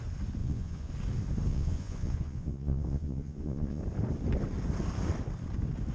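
Wind rushing over a GoPro's microphone while skiing downhill, a loud unbroken low rumble. Under it, the hiss and scrape of skis sliding over packed groomed snow.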